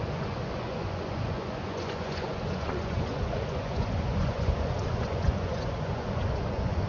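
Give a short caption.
Steady rushing of water flowing over rocks, with a few faint clicks.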